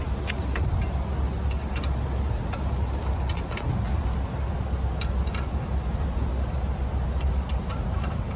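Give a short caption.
Irregular metallic clicks of a hand ratchet wrench cranking a ball joint press screw to seat a lower ball joint, over a steady low rumble.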